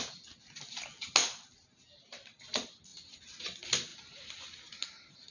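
Cards being drawn from a deck and laid down one after another on a wooden desk: a series of about five sharp snaps and slaps, the loudest about a second in.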